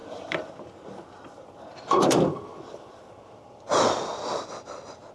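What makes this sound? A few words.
truck tailgate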